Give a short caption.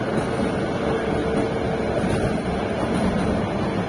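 Shimla toy train on the narrow-gauge Kalka–Shimla line running steadily, heard from aboard: a constant noise of wheels on rails and the moving carriage.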